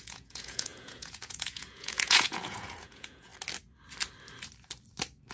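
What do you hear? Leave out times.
Foil Pokémon booster pack wrapper being torn open and crinkled in the hands.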